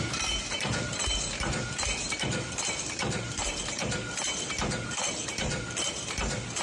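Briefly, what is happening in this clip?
One-die, one-punch hot forging machine stamping red-hot steel blanks into special-shaped fasteners.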